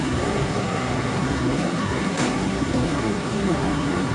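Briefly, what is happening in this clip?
A hydraulic horizontal fibre baler and its feed conveyor running: a steady machine hum with a constant tone.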